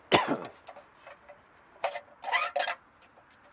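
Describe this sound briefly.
Scraping, knocking and rattling as an old metal AC disconnect box is worked loose and pulled off a brick wall.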